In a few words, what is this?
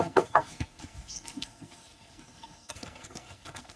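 hand tools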